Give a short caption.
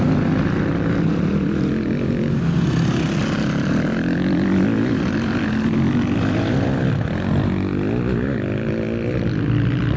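Motocross bike engines revving hard and easing off as riders race past, the pitch rising and falling over and over.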